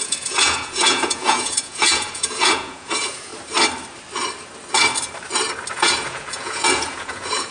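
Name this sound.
liner puller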